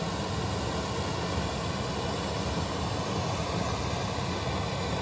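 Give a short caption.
Steady, hiss-like test noise played through a JBL CBT 70J-1 line-array speaker, set to about 85 dB at the measuring mic for an SPL fall-off test.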